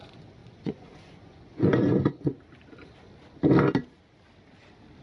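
Crumbs being scraped and rubbed out of the metal barrel of a meat grinder: a few light knocks, then two short scraping rubs about two seconds apart.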